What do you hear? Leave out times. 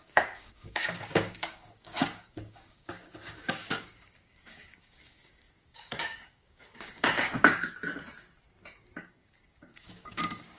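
Irregular clinks and taps of tools and small metal parts against the boiler's sheet-metal casing as the burner's ignition electrode is unbolted and handled.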